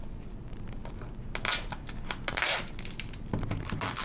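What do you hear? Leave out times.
Plastic shrink-wrap on a DVD case being picked at with the fingers and torn open.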